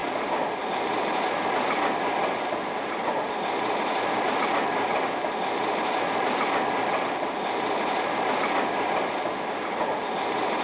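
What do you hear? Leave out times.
Steady clattering of running machinery on an old film soundtrack.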